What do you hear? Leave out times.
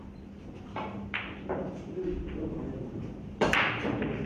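Billiard balls struck and clacking on a Chinese eight-ball table.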